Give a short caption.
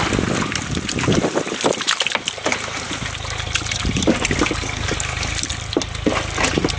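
Hands squelching and slapping raw chicken pieces in a thick curd and spice marinade in a large metal pot, a run of irregular wet squishes and clicks.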